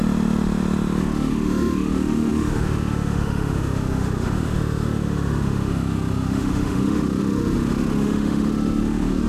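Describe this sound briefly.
KTM Duke's single-cylinder engine running as the motorcycle is ridden at about 45 km/h, its note rising and falling with the throttle.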